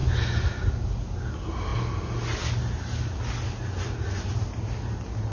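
Steady low background hum with faint rustling handling noise as the camera is carried along the side of the truck.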